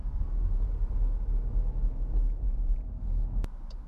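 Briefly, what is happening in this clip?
Engine and road rumble heard inside the cabin of a moving Dodge Durango SUV.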